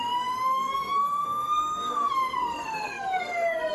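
Show soundtrack: one long wailing tone with rich overtones, rising in pitch for about two seconds, then gliding slowly down. Fainter wavering whistles sound behind it.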